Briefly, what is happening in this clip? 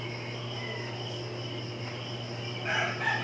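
Crickets chirping in a steady, pulsing trill.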